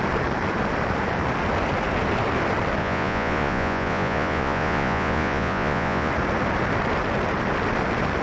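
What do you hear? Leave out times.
Steady rush of air and propeller noise heard through the onboard camera of an RC FPV plane cruising in flight.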